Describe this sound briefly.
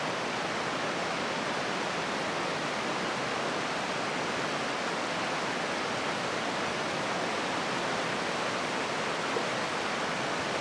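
Taughannock Falls, a tall plunge waterfall, pouring into its pool below: a steady, unbroken rush of falling water.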